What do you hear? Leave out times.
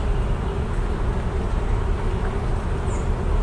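Swarm of bees buzzing among the blossoms of a flowering white ipê tree, a steady hum over a low rumble.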